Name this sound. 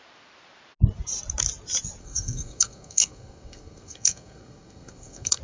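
clicks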